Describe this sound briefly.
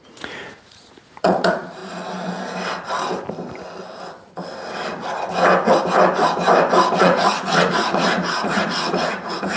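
Veritas flat-bottom spokeshave shaving a curved wooden workpiece in repeated strokes, the blade chattering as it cuts.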